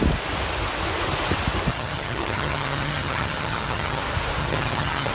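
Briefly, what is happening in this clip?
Small waves washing onto a sandy beach in a steady wash, with wind buffeting the microphone.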